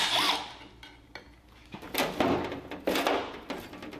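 A short burst from a cordless impact driver on the transmission's clutch pulley right at the start. Then metal clanks and scrapes as the cast Polaris transmission case is shifted and turned in a metal oil pan on a steel table.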